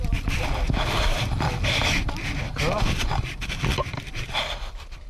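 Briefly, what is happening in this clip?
Crew shifting across a sailing catamaran's trampoline deck as the boat changes tack: rustling, scraping and a few sharp knocks, with wind rumbling on the microphone.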